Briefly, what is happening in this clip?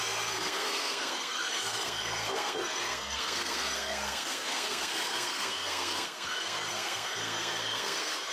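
Electric motor and drivetrain of a Hot Bodies Cyclone RC drift car whining up and down as it accelerates and slides around on carpet.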